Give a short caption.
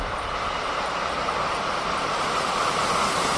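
DR class 50 steam locomotive 50 3648 and its train of passenger coaches passing at speed.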